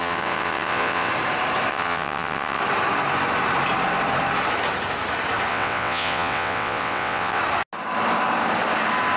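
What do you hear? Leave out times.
A large coach bus's engine running as the bus moves slowly past at close range.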